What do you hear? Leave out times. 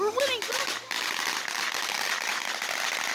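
Ground firework fountain throwing crackling sparks: a dense, rapid crackle of many small pops.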